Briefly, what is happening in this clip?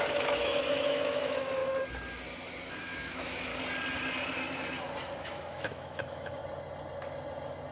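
Built-in simulation sound of a Fisca 1/20 scale RC dump truck playing through its small speaker: a running truck engine, with several short hisses like air-brake releases and a few short reversing-style beeps, as the toy drives about.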